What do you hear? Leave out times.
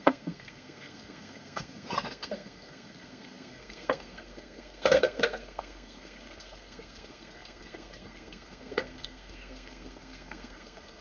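Scattered clinks and knocks of dishes and utensils being handled.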